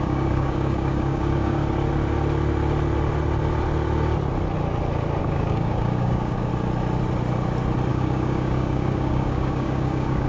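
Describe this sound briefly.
Trailmaster Hurricane 200X mini bike's single-cylinder engine running steadily while riding.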